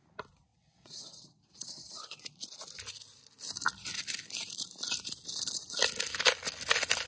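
Black stone pestle crushing and grinding dried red chillies and coriander seeds in a granite mortar, a dense crackling crunch that starts about one and a half seconds in and stops just before the end, after a light knock about half a second in.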